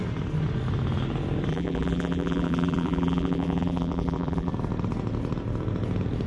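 A small vehicle engine running close by. Its rapid, even firing is steady and grows strongest around the middle.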